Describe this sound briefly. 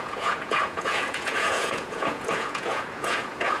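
Wooden spatula scraping and stirring coarse sugar in a non-stick pan, a gritty rasp stroke after stroke. The sugar is just starting to melt, and the bottom is being scraped so it does not stick and burn.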